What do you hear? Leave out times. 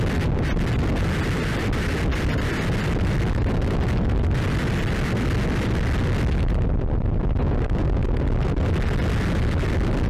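Rushing wind of skydiving freefall buffeting a camera's microphone.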